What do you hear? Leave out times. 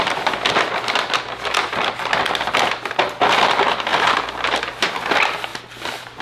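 Rapid, irregular crinkling and crackling, like something being handled, over a faint steady low hum.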